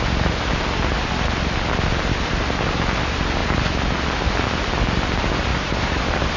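Steady, even hiss with no distinct bangs or other events: the background noise of an old film soundtrack.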